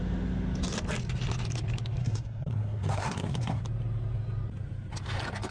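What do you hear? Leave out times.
A car tyre rolling over and crushing objects on asphalt, with the car's engine running low and steady underneath. About four separate bursts of crunching, cracking and crackling come as the objects, such as plastic items, eggs and apples, break under the tyre.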